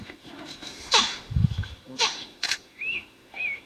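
Short, sharp animal cries, several falling steeply in pitch, with a low thud about halfway through and two brief wavering chirps near the end.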